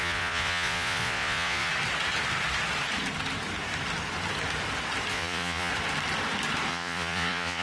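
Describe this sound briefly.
HO scale model trains rolling along the track: a steady rushing rattle of metal wheels on rail.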